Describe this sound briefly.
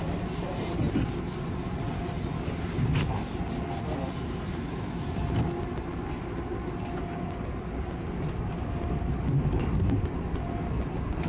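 Odakyu 8000 series electric train running, heard from the driver's cab.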